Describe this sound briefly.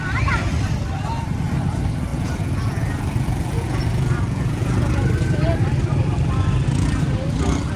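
Street traffic.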